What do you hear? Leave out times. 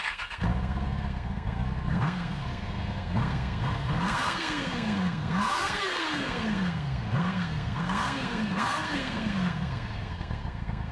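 Kawasaki ZX-6R's inline-four engine through an aftermarket Laser carbon exhaust.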